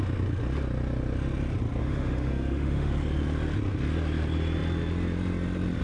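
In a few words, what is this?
ATV engine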